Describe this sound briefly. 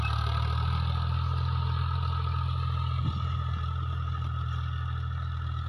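Fiat 480 tractor's diesel engine running steadily as it pulls a tine cultivator through the field.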